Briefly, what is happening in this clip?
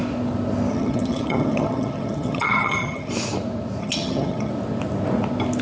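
Eating sounds: chewing and mouth smacks with a handful of sharp clicks as fingers pick food off a plate.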